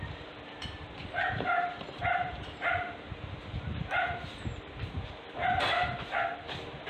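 An animal's short, high-pitched calls, repeated about eight times at uneven intervals and loudest about five and a half seconds in. Underneath are the low knocks and chewing of people eating close to the microphone.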